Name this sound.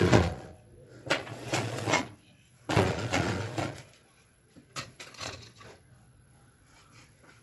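heater casing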